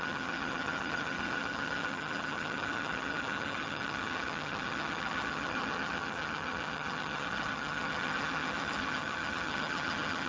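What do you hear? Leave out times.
2008 Ford F250 Super Duty's 6.4-litre V8 turbo diesel engine idling steadily.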